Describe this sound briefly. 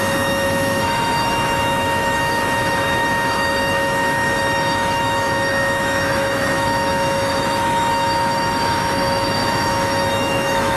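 Lockheed C-130 Hercules's four turboprop engines droning steadily, heard from inside the cargo hold.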